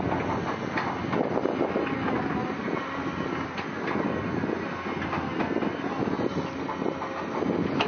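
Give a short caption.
Caterpillar hydraulic excavator running while it digs soil.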